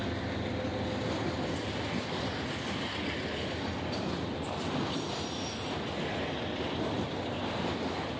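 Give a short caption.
Freight train of enclosed autorack cars rolling past, a steady rumble of steel wheels on rail.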